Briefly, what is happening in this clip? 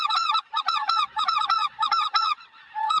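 A large flock of snow geese calling in flight: a dense chorus of short, high, yelping honks, with a few brief lulls.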